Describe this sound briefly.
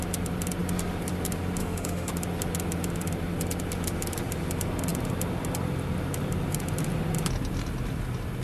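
Land Rover heard from inside the cabin, creeping down a snowy lane with its engine running steadily.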